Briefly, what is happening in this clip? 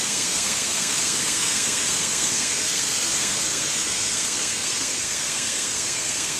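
Hurricane wind blowing through leafy trees: a steady rushing noise that swells slightly now and then.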